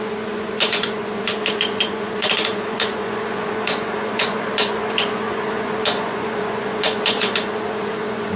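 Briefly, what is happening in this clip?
Sharp clicks of the front-panel switches and knobs on an S1-54 valve oscilloscope being set.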